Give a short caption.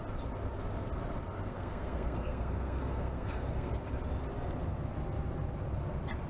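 Cabin noise inside a moving Scania K380 coach: a steady low engine and road rumble, with occasional clicks.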